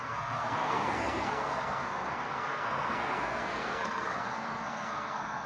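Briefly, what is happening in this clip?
A road vehicle passing by.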